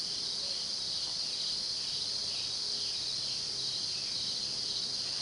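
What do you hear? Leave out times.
Steady insect chorus in late-summer woods: a continuous high-pitched trill with a faint regular pulse. There is one faint click late on.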